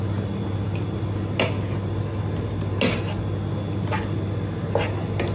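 A spatula knocking against the side of a pan about five times at irregular intervals while spaghetti is tossed, the loudest knock about two and a half seconds in, over a faint steady hum.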